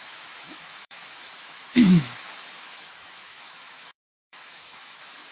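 Steady hiss, broken by one short, loud vocal sound about one and a half seconds in, falling in pitch. The hiss drops out for a moment a little after three and a half seconds in.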